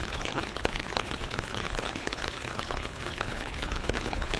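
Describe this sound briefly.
Steady rain falling, with many small drop ticks scattered through it.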